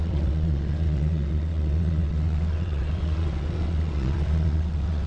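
Engine of an off-road vehicle running while driving, heard from inside the cab: a steady low drone.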